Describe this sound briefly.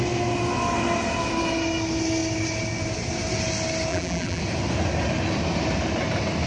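Freight train of boxcars and covered hopper cars rolling steadily past, a continuous rumble and clatter of wheels on the rails.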